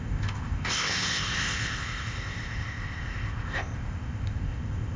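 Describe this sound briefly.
Articulated electric tram moving off and running away along the street over a steady rumble.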